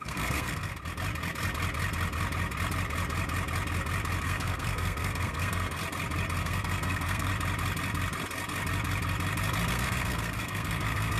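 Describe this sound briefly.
Ford 7.3-litre V8 diesel cold-starting in about 10° weather without its block heater plugged in.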